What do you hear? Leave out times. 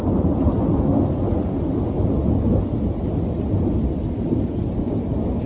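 Thunder from a summer thunderstorm.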